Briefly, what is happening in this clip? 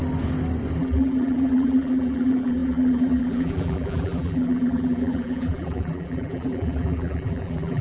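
Bus diesel engine running with a steady low hum, heard from inside the bus.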